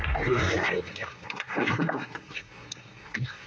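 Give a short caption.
Water sloshing and splashing.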